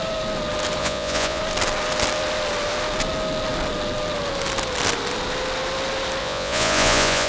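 Brushless motors of an Eachine TS215 racing quadcopter whining at a fairly steady pitch, which dips briefly about four and a half seconds in and climbs back. The sound comes over the analog video link's audio, with constant hiss and crackles of static, the heaviest burst about six and a half seconds in.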